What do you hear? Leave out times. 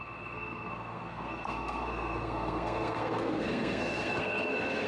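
A FAL ATR 220 diesel multiple unit passes close by on a curve.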